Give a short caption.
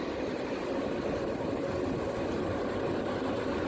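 České dráhy class 151 electric locomotive hauling passenger coaches, drawing closer and growing steadily louder, with a steady hum.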